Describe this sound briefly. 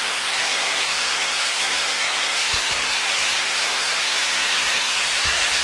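Heavy downpour: a steady hiss of rain pouring onto woodland.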